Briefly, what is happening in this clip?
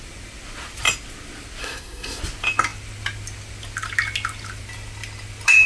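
Ceramic pour-over coffee dripper and mugs handled on a tray.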